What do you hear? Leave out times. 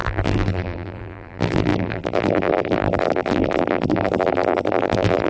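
Fireworks display.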